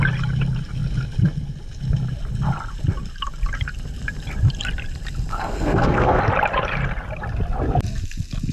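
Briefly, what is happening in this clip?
Underwater water noise: water rushing and bubbling around a diver's camera as it moves through the sea, swelling and easing unevenly.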